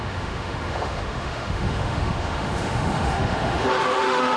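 Scania V8 truck driving past, its engine and road noise growing louder; about four seconds in a truck horn starts a long steady blast.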